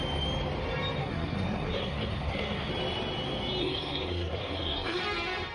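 Busy street traffic: a steady din of engines and tyres, with vehicle horns sounding a few times and a longer horn near the end.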